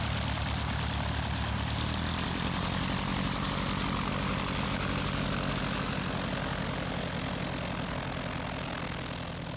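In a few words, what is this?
airplane engine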